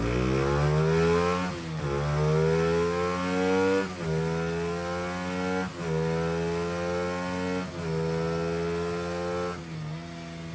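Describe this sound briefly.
1998 Suzuki FX125's single-cylinder DOHC four-stroke engine on a chassis dyno run. It revs up through the gears.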